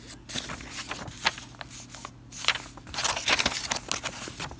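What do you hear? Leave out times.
Paper manuals and cardboard packaging rustling and crinkling as they are handled, with scattered light clicks and taps.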